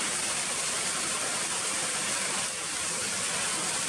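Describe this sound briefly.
Heavy rain pouring down on roof tiles and a paved patio.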